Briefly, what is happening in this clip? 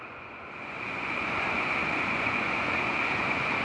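River rapids: white water rushing steadily over rock ledges.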